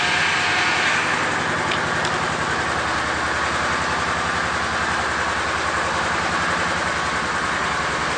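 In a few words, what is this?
motorcycle engine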